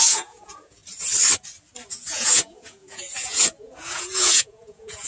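A handmade billhook's sharpened blade slicing through a sheet of paper in a sharpness test, about one stroke a second. Each stroke is a rising hiss that stops sharply.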